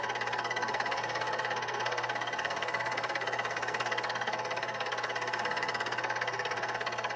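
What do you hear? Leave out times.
Film projector motor and mechanism running at a steady speed, a constant whirring drone made of several fixed tones that does not change at all.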